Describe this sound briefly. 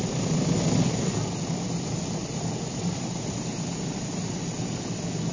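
Automatic car wash heard from inside the car: water and foam spraying and running over the windshield and body, over the steady drone of the wash machinery.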